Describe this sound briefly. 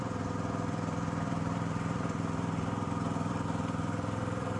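Small engine of a FORT Alien HY 5.2 tracked mini dumper running steadily as the machine is driven.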